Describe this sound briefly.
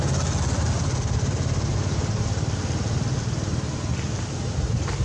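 An engine running steadily off-screen, a low rumble.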